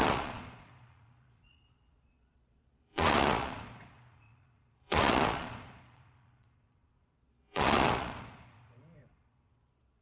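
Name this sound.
pistol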